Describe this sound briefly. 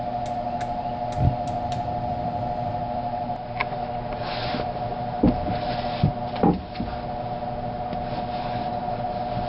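A steady hum at one pitch throughout.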